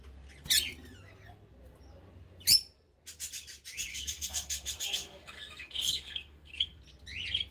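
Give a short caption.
Fischer's lovebirds calling in short, sharp, high-pitched chirps and squawks.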